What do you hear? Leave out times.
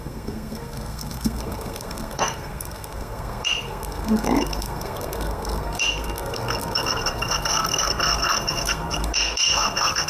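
Metal spatula stirring and scraping wet ultramarine blue pigment paste in a small glass beaker. A few separate knocks against the glass come first.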